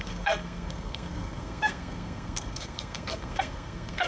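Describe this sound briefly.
Domestic cat giving a string of about a dozen short, high, chirp-like meows at irregular intervals, a few of them louder than the rest.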